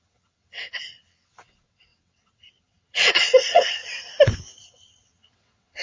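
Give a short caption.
A woman laughing in a quick run of evenly spaced ha-ha pulses.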